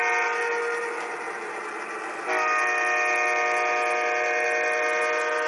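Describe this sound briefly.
MTH 1-gauge Conrail Dash 8 model diesel locomotive sounding its horn through its onboard sound system.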